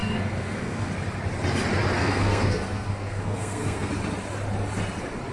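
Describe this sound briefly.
Inside a moving city bus: a steady low engine drone mixed with road and window noise, with occasional swells as traffic passes.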